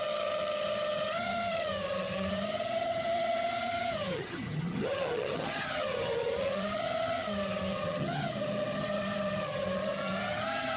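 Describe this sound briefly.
FPV quadcopter's motors and propellers, heard from its own onboard camera: a steady whine whose pitch rises and falls with the throttle.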